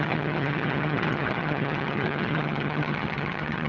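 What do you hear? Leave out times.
Sustained rapid machine-gun fire, a dense, unbroken rattle of shots from a submarine's deck guns opening up in a surface gunfight.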